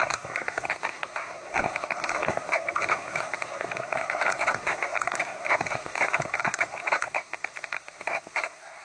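Skis running over snow, with a continuous scraping hiss and irregular crunching clicks, and one sharper knock about two seconds in.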